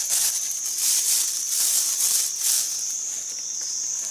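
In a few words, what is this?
insects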